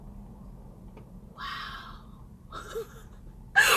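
Two short breathy exhales from a woman, a little past the middle, over a low steady background rumble. Her voice comes in loudly near the end.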